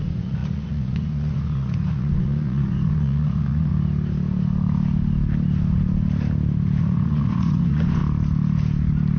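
A steady, low engine drone that grows slightly louder, with scattered light clicks and scuffs.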